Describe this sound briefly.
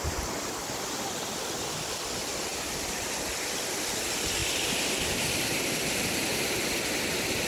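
Ocean surf washing onto a sandy beach.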